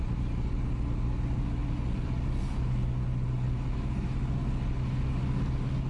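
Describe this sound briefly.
Car engine and road noise heard from inside the cabin while driving.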